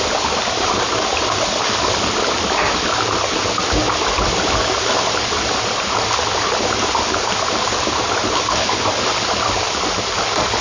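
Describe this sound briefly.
Dry ice bubbling in water inside plastic cups: a steady bubbling with many small scattered pops.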